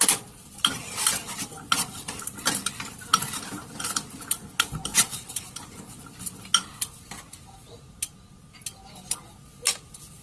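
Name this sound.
mixing bowl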